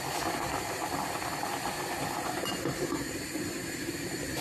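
Steady hiss of food cooking on the stove, with a few light clinks of a glass pot lid being set on a stainless pan, about two and a half seconds in and again near the end.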